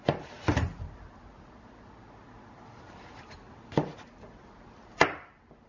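A kitchen knife cutting watermelon on a plastic cutting board: the blade chops down through the rind and knocks on the board. A sharp knock under half a second in is followed by a longer, heavier crunching cut, then two more single knocks, one about four seconds in and one near six.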